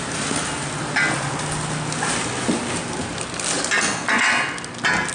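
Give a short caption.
Handling noise of white-painted metal rail and bracket parts being moved on a tile floor: irregular knocks, clinks and scraping.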